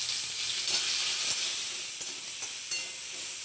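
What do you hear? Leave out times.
Drumstick pieces sizzling hard in hot oil in a metal wok, freshly added and giving off steam, while a metal ladle stirs them with scrapes and small clicks against the pan.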